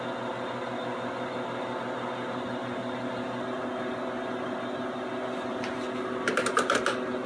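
Steady hum of a Radio Shack TRS-80 Model II computer running. Near the end comes a quick run of sharp clicks from keys being typed on its keyboard, entering a username at the login prompt.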